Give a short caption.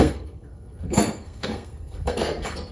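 A few sharp knocks and clatters.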